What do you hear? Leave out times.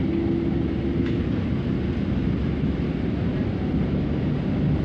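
Running noise of a Scomi/MTrans KL Monorail train heard inside the passenger car: a steady rumble of rubber tyres on the concrete guideway.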